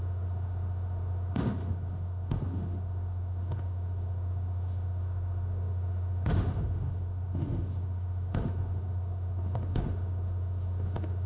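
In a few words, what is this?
fireworks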